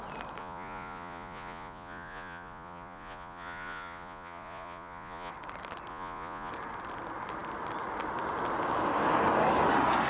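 A Scania S-series truck with cars behind it approaches on a wet road. Its engine and tyre hiss grow louder toward the end, peaking as it draws close, and a crow caws a few times in the first half.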